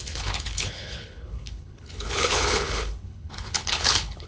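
Crinkle-paper shred and candy-bar wrappers rustling and crinkling in three bursts as snack bars are pushed into the packed box.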